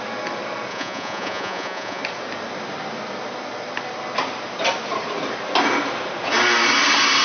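A tool change on a Fadal 6030 vertical machining center: clicks and clunks as the umbrella-type tool carousel and spindle cycle, over a steady machine hum. A louder steady whir-and-hiss comes on near the end.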